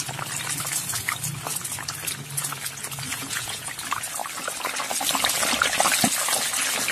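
Battered chicken wings deep-frying in hot vegetable oil: a dense, steady sizzle full of fine crackles and pops, getting a little louder toward the end.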